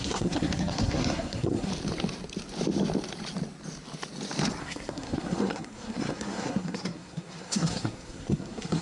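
Gloved hands rummaging through a cardboard box: irregular knocks, clicks and rustling as objects are picked up and moved, growing quieter over the last few seconds.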